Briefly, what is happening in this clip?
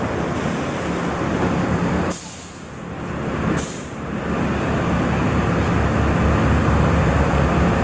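Steady low rumble and rushing noise of a car ferry under way, its engines running.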